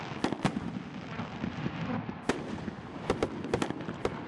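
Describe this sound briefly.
A 500 g multi-shot fireworks cake firing white strobe shells.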